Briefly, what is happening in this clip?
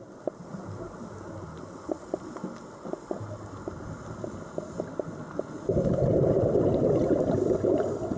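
Underwater sound picked up by a diver's camera.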